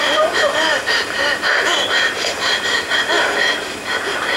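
Shaky, frightened breathing with small stifled gasps and whimpers, someone trying hard not to make a sound.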